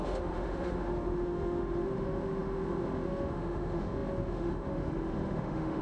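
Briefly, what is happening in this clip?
A 1000 cc side-by-side UTV's twin-cylinder engine running at a steady cruising speed.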